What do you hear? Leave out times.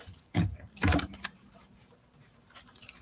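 A few short, sudden clicks and rustles of handling: leggings being folded and moved about, with a paper tag card set down on a tabletop.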